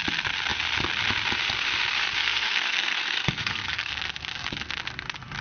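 Aerial fireworks bursting: a dense crackling hiss with scattered pops, and one sharper bang about three and a half seconds in.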